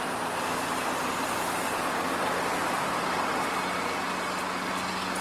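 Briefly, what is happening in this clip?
A steady rumble of outdoor noise with a low, even motor hum running underneath, like distant traffic or an engine.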